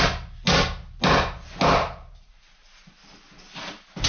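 Hammer driving 4-inch spikes through heavy wooden floor planks into the joists: four sharp blows about two a second, stopping about two seconds in, then one more knock near the end.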